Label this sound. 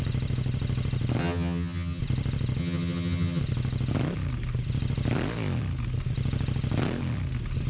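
motorcycle exhaust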